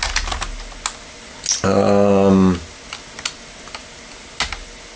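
Computer keyboard being typed: a quick run of keystrokes in the first second, then a few scattered single keystrokes. About two seconds in comes a man's drawn-out, steady 'uh' lasting under a second.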